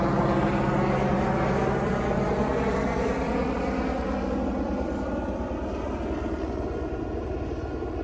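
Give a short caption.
Loud engine drone from a passing motor.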